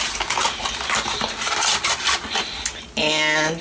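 Packaging of a Crest 3D Whitestrips pack being opened and handled: a run of quick crinkles, tears and clicks. Near the end a woman makes a short, held 'mmm'.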